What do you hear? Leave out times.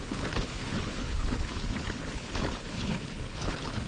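Thin plastic silage-cover film rustling and crackling as it is pulled and blown about, with wind buffeting the microphone.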